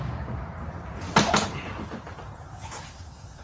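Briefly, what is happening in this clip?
A dirt bike being wheeled by hand over concrete and gravel: tyres rolling.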